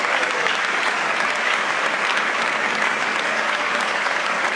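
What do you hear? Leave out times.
A large crowd applauding steadily, a sustained ovation of many hands clapping at once.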